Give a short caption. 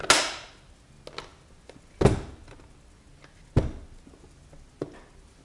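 Hard plastic parts of a refrigerator dairy compartment clicking and knocking as an end cap is snapped on and the assembled bin is handled: light clicks throughout.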